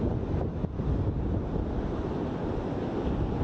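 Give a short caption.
Ocean surf breaking and washing up a beach in a steady rush.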